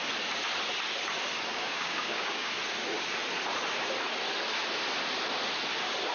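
Steady hiss of a self-serve car-wash high-pressure spray wand blasting water at a vehicle's wheel and the wet concrete floor.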